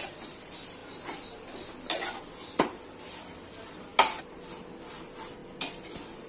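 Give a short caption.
Steel spoon scraping and knocking against a black kadhai while stirring vermicelli roasting in ghee. The strikes come irregularly, a few much sharper than the rest.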